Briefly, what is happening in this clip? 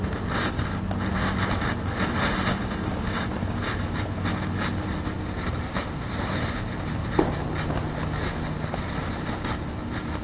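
Great Grizzly White Glory fireworks fountain burning.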